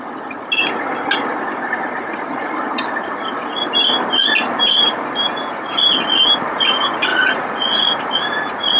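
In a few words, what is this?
animal calls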